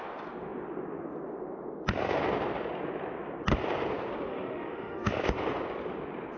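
A string of gunshots from two hunters firing at deer driven by dogs: sharp cracks a second or two apart, the last two close together, each trailing a long rolling echo.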